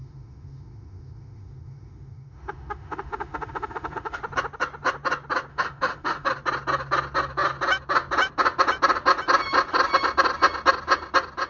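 A gold-laced bantam hen clucking in a fast, steady run of short calls, many per second. The clucking starts about two and a half seconds in and grows louder towards the end.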